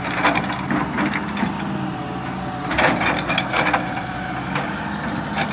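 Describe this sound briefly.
Hitachi EX200 long-reach excavator's diesel engine running steadily under hydraulic load, rising and falling slightly as the arm works.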